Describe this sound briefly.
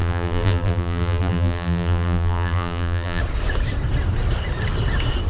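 Wind buffeting the microphone over the low, steady rumble of a boat out on open sea, with scattered faint ticks and splashes.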